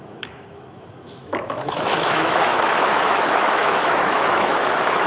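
Two sharp clicks of a pool cue striking the cue ball and the ball knocking against another ball, then an audience breaking into loud, sustained applause about one and a half seconds in.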